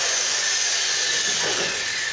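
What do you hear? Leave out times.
Angle grinder with an abrasive cut-off disc cutting through a steel radiator mounting bracket, taking about 30 mm off the bottom mount.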